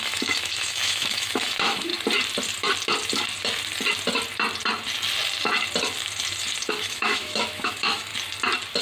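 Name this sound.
frying garlic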